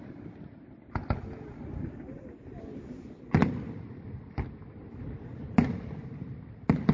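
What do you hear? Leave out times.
Aerial firework shells bursting, about eight sharp bangs at irregular intervals, some in quick pairs, each trailing off briefly.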